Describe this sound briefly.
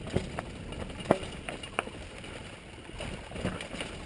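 Mountain bike running down a dirt trail: tyre noise over gravel and leaf litter with frequent sharp rattles and knocks from the bike over rough ground.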